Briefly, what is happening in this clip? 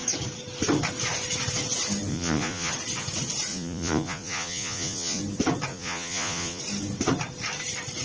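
Heavy-duty wire mesh resistance welding machine running its cycle.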